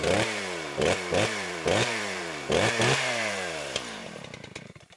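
Small gasoline engine revved in about six quick blips, its pitch falling back after each, then dying away near the end.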